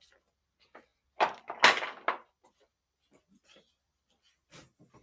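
Hard plastic cart parts being handled and set down against a cardboard box and the floor: a loud clatter of knocks about a second in, then a few light knocks near the end.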